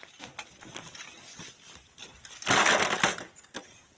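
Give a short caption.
Sand and stone being dug and knocked loose by hand at a sand cliff: irregular crunching and scraping strikes.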